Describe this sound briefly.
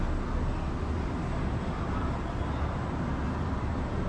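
Indoor shopping-mall ambience: a steady low rumble of background noise.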